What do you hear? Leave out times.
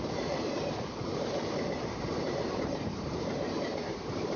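Passenger train running through close by.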